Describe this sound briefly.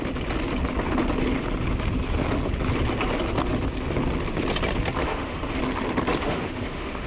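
Mountain bike rolling fast down a rocky dirt trail: tyres crunching over loose stones with many sharp clicks and knocks, under heavy wind rumble on the GoPro's microphone.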